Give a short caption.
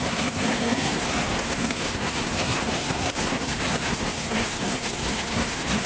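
Machinery of a garbage sorting and recycling line running, including a conveyor belt carrying mixed refuse.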